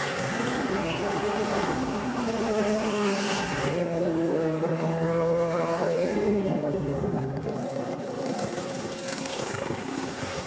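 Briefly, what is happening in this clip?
Motorcycle engines revving hard as bikes climb a hill-climb course, the pitch rising through each gear and dropping at every shift, with several bikes passing one after another.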